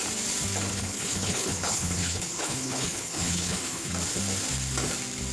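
Chopped vegetables frying in oil in a kadhai, a steady sizzling hiss, while a slotted steel spatula stirs and scrapes them around the pan in irregular strokes.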